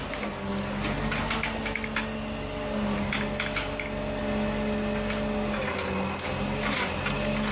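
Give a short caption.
Engine and hydraulics of a knuckleboom log loader running under load, the engine note rising and falling as the grapple boom is worked. Scattered sharp cracks and knocks come from branches and logs caught in the grapple.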